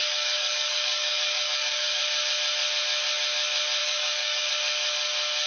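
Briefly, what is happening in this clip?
Metal lathe running while a bar held between centres is turned down with the tool hand-fed: a steady mechanical whir of many even tones from the lathe's gears and drive.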